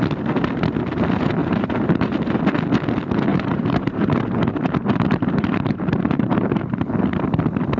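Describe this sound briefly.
Wind buffeting the microphone over a steady low rumbling noise, with constant crackling gusts.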